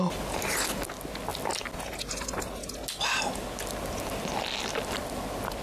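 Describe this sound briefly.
Close-miked biting and chewing on a fresh lemon wedge: a run of irregular wet crunches and smacks of juicy flesh.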